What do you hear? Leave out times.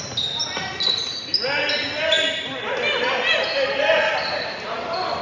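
Sounds of a basketball game echoing in a large gym: voices calling and shouting across the hall, with a basketball bouncing and knocking on the hardwood floor now and then.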